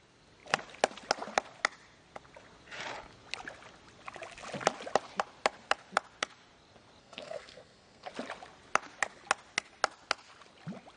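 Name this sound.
hand clapping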